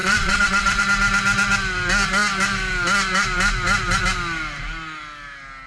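A motorcycle engine revving in a series of quick throttle blips. Near the end its pitch falls away and it fades out.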